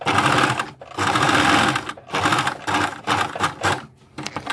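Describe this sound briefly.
Domestic electric sewing machine stitching in short stop-start bursts with brief pauses.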